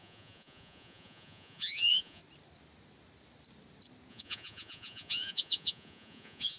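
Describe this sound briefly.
Red siskin singing in bursts: short sharp chirps and rising whistled notes.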